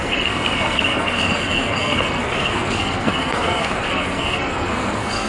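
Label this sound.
outdoor ambience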